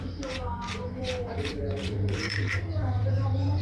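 Adjustment turret of a 6-24×50 rifle scope clicking as it is turned by hand, a regular run of short clicks about three a second, with one sharper click about two and a half seconds in.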